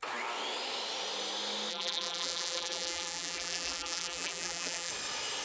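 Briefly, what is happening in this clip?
Electric mitre saw started up.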